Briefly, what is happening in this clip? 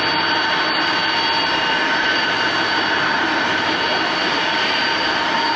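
Jet engines of a four-engined airliner: a loud, steady rush with a thin whine that slowly falls in pitch.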